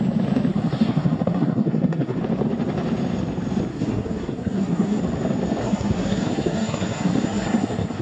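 Chinook twin-rotor helicopter flying past close by: its rotor blades make a dense, rapid, steady chop, with a thin high turbine whine over it.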